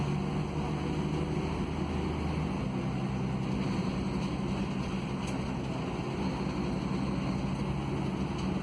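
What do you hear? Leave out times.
Mercedes-Benz OM457LA inline-six diesel of an O500 UA articulated city bus with a ZF Ecomat automatic gearbox, running under way in normal driving, heard from inside the passenger cabin. The engine note is steady over the road rumble, its pitch shifting a few times as the bus changes speed.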